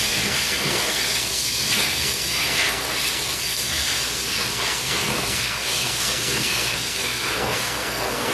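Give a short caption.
Steady hiss of rushing air with a faint high whine running under it.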